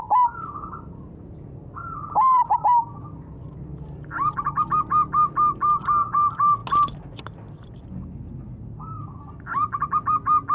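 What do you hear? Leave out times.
Zebra doves (perkutut) calling.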